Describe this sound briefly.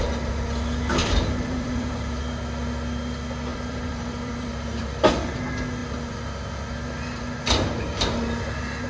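Diesel truck engine running steady while working a hydraulic knuckle-boom grapple loader, with heavy hickory logs knocking and thudding as they are grabbed and dropped into a steel dump body.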